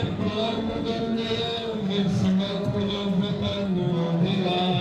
Quai des Pêcheurs, Strasbourg, Frankreich - demo 6.02.2020 réforme des retraites strasbourg
manifestation chant cgt
Grand Est, France métropolitaine, France